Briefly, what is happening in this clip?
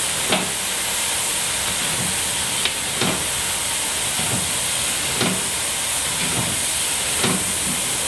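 Steam hissing steadily as it vents from the pipework above a Cornish boiler in steam.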